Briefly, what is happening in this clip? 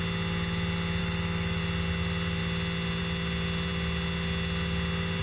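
Align T-Rex 550 RC helicopter's electric motor and rotor, heard up close from on board.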